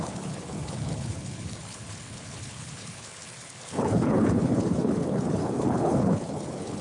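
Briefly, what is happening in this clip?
Thunder rumbling in a storm.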